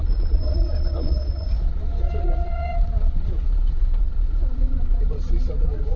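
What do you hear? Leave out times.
Steady low rumble of an open-sided safari game-drive vehicle's engine, with faint passenger voices over it.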